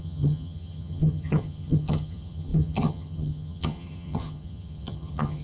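Automatic car wash spraying soap and water onto the car, heard from inside the cabin as irregular soft knocks and taps on the body and glass, roughly one to two a second over a faint steady wash.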